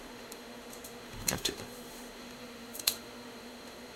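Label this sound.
computer keyboard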